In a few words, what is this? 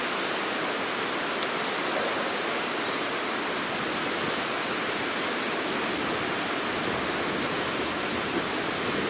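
goldcrest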